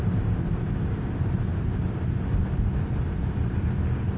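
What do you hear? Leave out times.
Steady road and engine noise inside a car's cabin while driving at highway speed, a low, even rumble.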